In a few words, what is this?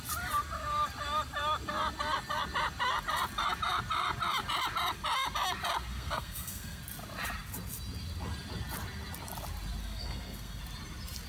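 chicken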